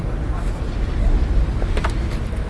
Ascolto il tuo cuore, città. I listen to your heart, city Chapter LXXXIV - Friday soundbike II on the banks of the Po River in the days of COVID19 Soundbike
"Friday soundbike II on the banks of the Po River in the days of COVID19" Soundbike"
Chapter LXXXIV of Ascolto il tuo cuore, città. I listen to your heart, city
Friday, July 3rd 2020. Biking on the bank of Po River, Valentino park, one hundred-fifteen days after (but day sixty-one of Phase II and day forty-eight of Phase IIB and day forty-two of Phase IIC and day 19th of Phase III) of emergency disposition due to the epidemic of COVID19.
Start at 4:28 p.m. end at 5:15 p.m. duration of recording 46’56”
The entire path is associated with a synchronized GPS track recorded in the (kmz, kml, gpx) files downloadable here:
Go to Chapter LXXXIV "Friday soundbike on the banks of the Po River in the days of COVID19" Soundbike", Friday, May 22th 2020. Similar path and time.
Piemonte, Italia